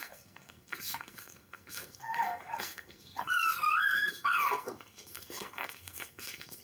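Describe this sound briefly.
Puppies suckling at their mother's teats with soft, wet smacking clicks.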